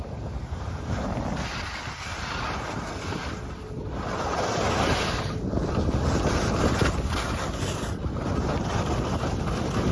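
Wind buffeting the microphone of a camera carried by a moving skier, mixed with skis hissing and scraping over chopped-up snow; it grows louder about three and a half seconds in.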